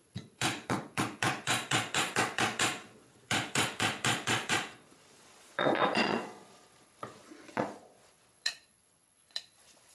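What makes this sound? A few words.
hammer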